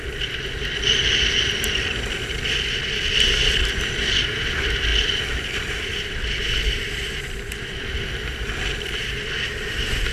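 The camera-wearer's own edges hissing and scraping over packed snow while riding steadily down a groomed run, with wind on the microphone. It grows louder about half a second in as speed picks up.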